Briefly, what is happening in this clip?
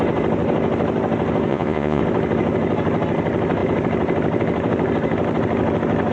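An engine running steadily at constant speed, with an even drone and a fast regular pulse.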